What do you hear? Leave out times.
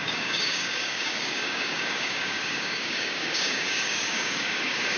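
Freight train of empty intermodal flatcars rolling past on a curve.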